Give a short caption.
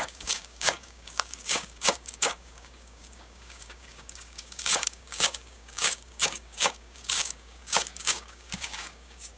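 Kitchen knife chopping green onions on a wooden cutting board.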